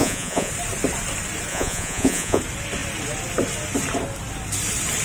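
Wooden spatula scraping and knocking against a metal wok as prawns and sliced onions are stir-fried, in short irregular strokes a few times a second, over the steady sizzle of the hot oil.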